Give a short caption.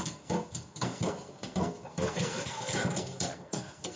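Water splashing and draining as cooked noodles are rinsed by hand in a mesh strainer set in a stainless steel bowl, with frequent clinks of metal.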